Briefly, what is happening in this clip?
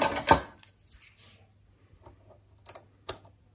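Small metallic clicks, ticks and scrapes of a screwdriver and bare wire jumpers being worked under the screw terminals of an HP 6299A power supply's rear barrier strip, while it is re-strapped for front-panel operation.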